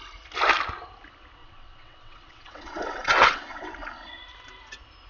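Two short splashes of shallow pond water, about a second and about three seconds in, as a bamboo plunge-basket fish trap is pushed down into the water.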